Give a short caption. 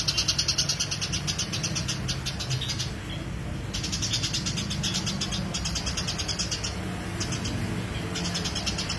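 Eurasian tree sparrow singing in a fast, continuous chatter of high chirps, in long bouts broken by short pauses, over a low steady hum.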